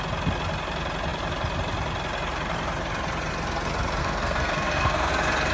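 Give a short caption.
Tractor engine running steadily.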